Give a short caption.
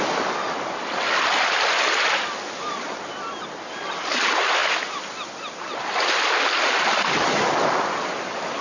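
Ocean waves breaking and washing in.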